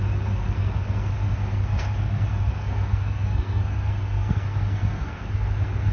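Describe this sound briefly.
A steady low mechanical hum, like a motor running.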